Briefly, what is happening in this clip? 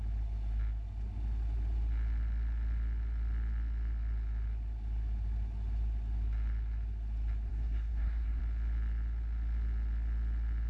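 Cessna 172's piston engine and propeller running steadily, heard inside the cockpit.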